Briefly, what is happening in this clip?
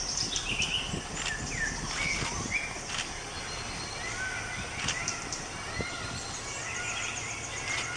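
Forest birds calling: many short chirps and whistled notes that rise and fall, overlapping throughout, with a few sharp snaps and a steady low background hum.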